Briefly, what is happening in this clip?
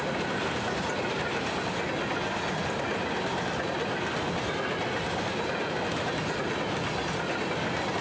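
Coal hopper cars of a long freight train rolling past at close range: a loud, steady sound of steel wheels running on the rails, with faint ringing tones above it.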